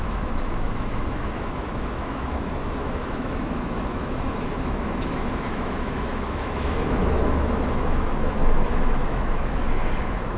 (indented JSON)
{
  "title": "Vilnius, Lithuania, standing under Liubertas bridge",
  "date": "2021-03-03 14:15:00",
  "description": "Standing under bridge, listening to cityscape.",
  "latitude": "54.69",
  "longitude": "25.26",
  "altitude": "80",
  "timezone": "Europe/Vilnius"
}